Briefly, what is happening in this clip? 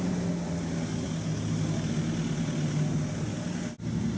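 Three supercar engines in turn.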